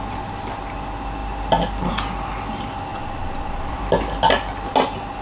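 A few short clinks and knocks of things handled on a table: two about one and a half seconds in, then three in quick succession, the last and loudest about four and a half seconds in, over a faint steady hum.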